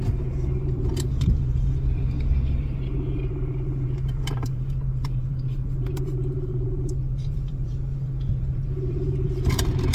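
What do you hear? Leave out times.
Phone ringback tone over a speakerphone as an outgoing call goes unanswered.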